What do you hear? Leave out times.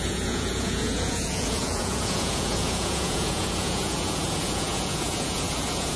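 High-pressure water jet hissing loudly and steadily from the open hose end of an engine-driven high-pressure washer running on both of its twin engines, with a low engine hum beneath the spray.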